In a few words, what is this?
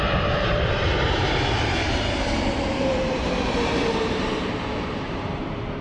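jet airliner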